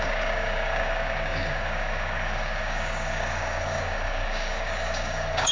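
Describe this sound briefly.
A John Deere 3E-series compact tractor's diesel engine runs steadily with a constant drone and a held whine.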